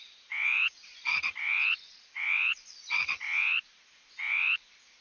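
A frog croaking over and over: about eight short, rising, rasping calls, roughly one a second, with a sharp click twice among them.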